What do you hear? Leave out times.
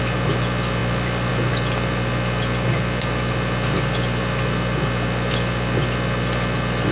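Lock picking a Master Lock 4160 V-line brass padlock: the pick and tension wrench scrape and tick against the pin stack, with scattered small metallic clicks.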